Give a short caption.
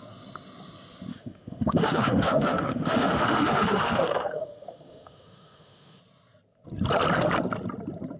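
Scuba diver breathing through a regulator underwater.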